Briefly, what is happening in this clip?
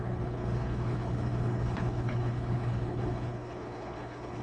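A steady mechanical hum.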